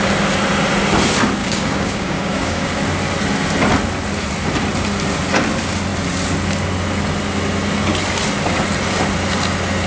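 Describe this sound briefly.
John Deere 450C LC excavator's diesel engine running steadily.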